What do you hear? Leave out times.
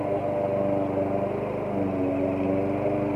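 Walk-behind lawn mower engine running steadily while the mower is pushed across grass.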